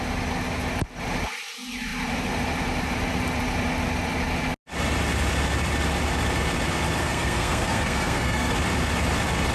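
Steady low rumble and hiss of idling fire trucks and street traffic in the rain. There is one sharp click about half a second in, and a brief drop to silence near the middle where the recording cuts.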